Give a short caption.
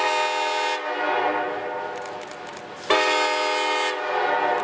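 RJ Corman diesel locomotive sounding its multi-note air horn in two long blasts, a short one and a long one, the grade-crossing signal.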